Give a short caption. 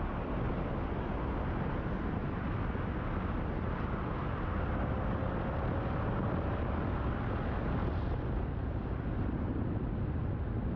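Motorcycle engine accelerating.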